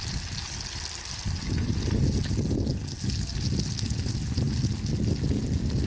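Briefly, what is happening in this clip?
Snakehead fish tikki frying in soybean oil: a steady sizzle over a loud, continuous low rumble.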